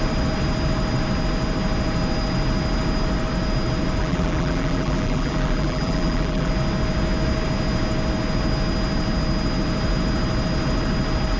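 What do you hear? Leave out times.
Helicopter in steady flight, heard from inside the cabin: a constant loud din of rotor and engine with a steady high whine over it.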